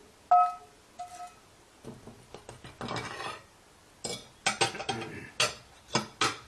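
Kitchen clatter: a sharp, ringing metal clink about half a second in, then a string of knocks and clinks as a frying pan and cutlery are handled and set down.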